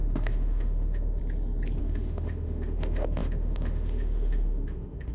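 A car cabin on the move: a steady low rumble of engine and road, with a few small rattles and a faint regular ticking about three times a second.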